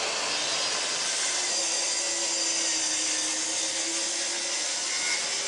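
Festool plunge-cut track saw running steadily as it cuts along a guide rail through a sheet of OSB.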